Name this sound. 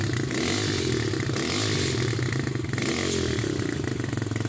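dirt bike engine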